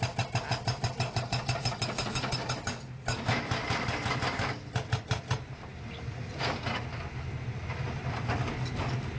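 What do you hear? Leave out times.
Hydraulic breaker on a Caterpillar 320D2 excavator hammering into a concrete road slab in rapid, evenly spaced blows, over the steady hum of the excavator's diesel engine. The hammering stops briefly several times and starts again.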